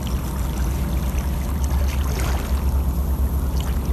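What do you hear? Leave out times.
Steady wash of water from the river and falling cold rain, with a low rumble underneath and a few faint ticks.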